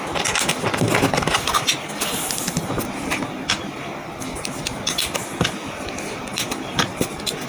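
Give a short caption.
Small plastic LEGO bricks being handled and pressed together: scattered sharp clicks and snaps coming in clusters, with quieter stretches between.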